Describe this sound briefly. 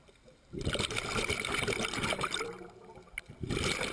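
Scuba diver breathing through a regulator underwater.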